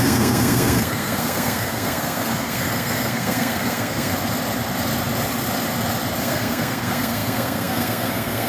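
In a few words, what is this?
mechanical hum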